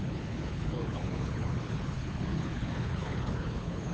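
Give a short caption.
Street traffic noise: motorbike engines running and passing in a steady rumble.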